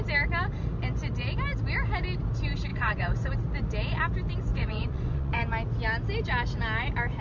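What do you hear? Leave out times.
A woman talking inside a moving car, over the steady low rumble of road and engine noise in the cabin.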